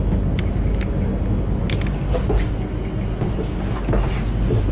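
Steady running rumble and low hum inside the passenger saloon of a moving double-deck electric commuter train, with a few faint clicks and knocks.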